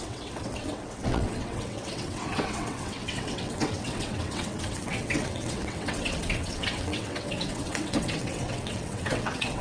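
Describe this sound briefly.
Puris deep-frying in hot oil in a kadhai: steady sizzling with constant fine crackling and popping.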